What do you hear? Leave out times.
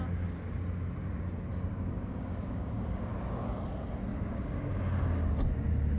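Highway traffic passing close by: vehicles going by one after another.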